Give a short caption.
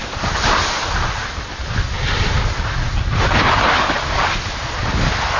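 Skis scraping and hissing through soft spring snow.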